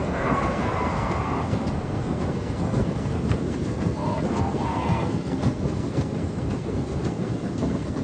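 A huge army of orcs marching: a steady rumble of many overlapping heavy footfalls and armour clanking, with a few gruff shouts rising out of it about half a second in and again around four seconds in.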